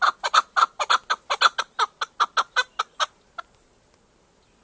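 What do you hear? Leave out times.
Chukar partridge giving its rally call: a long series of short, clucking 'chuck' notes.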